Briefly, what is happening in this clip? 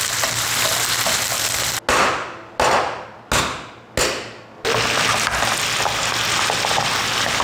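Food sizzling and crackling as it fries in a pan.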